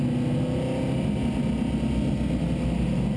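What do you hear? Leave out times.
Vintage race car's engine heard loud from inside the cockpit while racing: fairly steady at high revs for most of the time.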